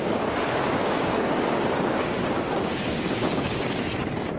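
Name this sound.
skiing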